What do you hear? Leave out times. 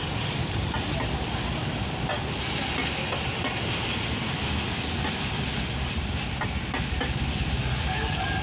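Busy street-market ambience.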